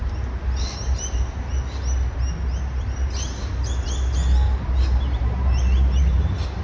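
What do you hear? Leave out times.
Small birds chirping: quick runs of short, high notes that come several times, over a low steady rumble.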